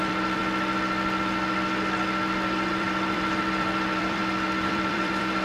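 TRAK CNC lathe running an automatic turn-down cut, spindle turning and tool cutting the stock under flowing coolant: a loud, steady machine hum with a higher whine over it. Two low hum tones drop out just before the end while the whine carries on.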